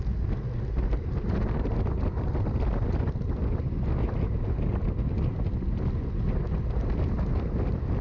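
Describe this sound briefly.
Wind rushing over a bicycle-mounted camera's microphone while riding at about 25 mph: a steady, loud low rumble, with a few faint clicks from the bike.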